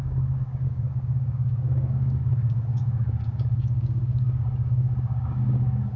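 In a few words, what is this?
machine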